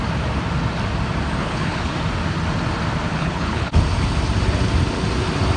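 Steady vehicle noise from trucks and traffic: a low rumble under an even hiss, with a short break about four seconds in.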